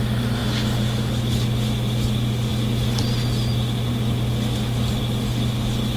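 Steady low electrical hum with a faint, high, steady whine above it.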